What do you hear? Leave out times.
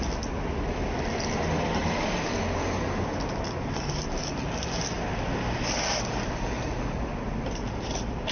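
Steady background road-traffic rumble, with a few brief paper rustles and clicks from eating.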